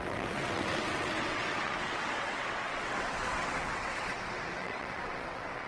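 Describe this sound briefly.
Steady rush of the Fraser River's rapids mixed with the receding rumble of a CP Rail empty potash unit train.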